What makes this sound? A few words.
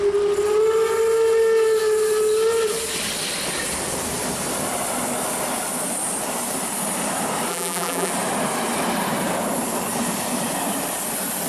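steam train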